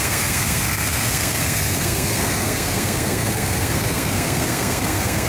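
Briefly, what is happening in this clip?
River waterfall and rapids: a loud, steady rush of churning white water.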